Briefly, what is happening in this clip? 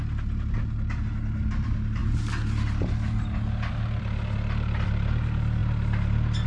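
Front-loader tractor engine running steadily, its pitch shifting a few times.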